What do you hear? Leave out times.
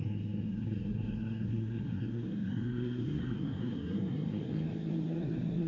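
Harley-Davidson V-Rod's V-twin engine running steadily, its pitch sagging and recovering a couple of times.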